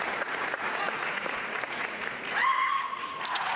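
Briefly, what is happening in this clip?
Kendo fencers' kiai.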